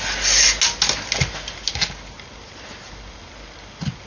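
A steel tape measure and pencil handled on a block of timber: a short scraping slide about half a second in, as the tape blade is pulled out, then a few light clicks and taps over the next second or so.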